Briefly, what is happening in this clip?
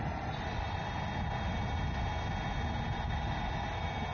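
Direct-drive brushless gearless hub motor in a 20-inch front wheel spinning unloaded at high speed, giving a steady electric whine with several high tones from the controller.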